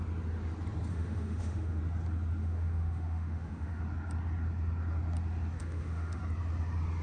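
Steady, loud low hum of an idling diesel engine, with a few faint light clicks about halfway through.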